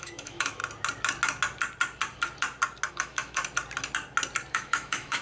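Fork beating egg and milk in a glass bowl, clicking against the glass in a quick, even rhythm of about six strokes a second.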